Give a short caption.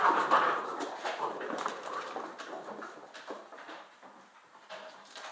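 A puppy close by, moving about and making small sounds.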